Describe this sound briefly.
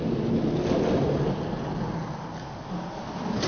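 Diecast toy monster trucks rolling down plastic racing track.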